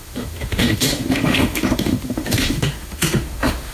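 Small plastic and metal parts of a 3D printer's extruder assembly clicking and knocking as they are handled and fitted back together, in irregular taps with a few sharper knocks about a second in and a little past halfway.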